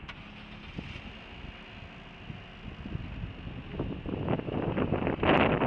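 A car engine running, growing louder and rougher over the last two seconds.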